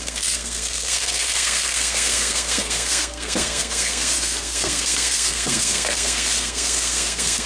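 Cardboard speaker box and its packing rustling and scraping as it is handled, with a few sharp knocks, the loudest about three and a half seconds in. A steady low hum runs underneath.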